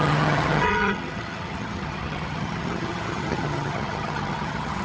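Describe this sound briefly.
City street traffic with a New York City transit bus driving close past, its engine and tyres loud and steady.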